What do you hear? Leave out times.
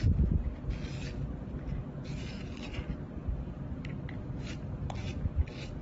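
An ebony drawing pencil with a broken tip being sharpened by hand: a string of short dry scraping strokes with pauses between them, and a few soft knocks from handling.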